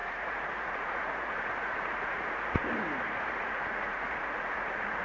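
Large audience applauding, a steady, even clatter that interrupts the speech, with one sharp click about two and a half seconds in.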